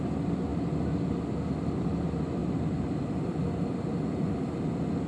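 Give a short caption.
Steady cabin noise inside a jet airliner in flight: an even, low rush of engines and airflow, with a few faint steady high tones.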